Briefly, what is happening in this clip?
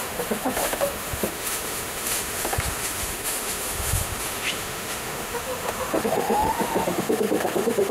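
Chickens clucking in short repeated calls.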